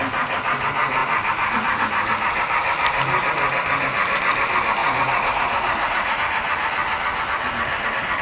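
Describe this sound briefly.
HO-scale model train running on the track: a steady mechanical whir and rattle of a small motor and wheels on rail, swelling slightly in level.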